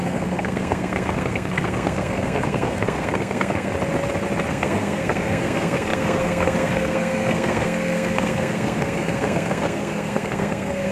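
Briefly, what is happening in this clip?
Gyrocopter in flight: its engine and propeller drone steadily over wind rushing past the open cockpit.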